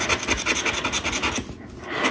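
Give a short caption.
Plastic scratcher tool scraping the silver coating off a scratch card in rapid back-and-forth strokes.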